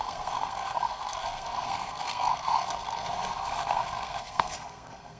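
Hexapod robot's hobby servos running with a steady whirring buzz and crackling, the worn gears grinding as the legs strain. A sharp click comes near the end, after which the sound drops off.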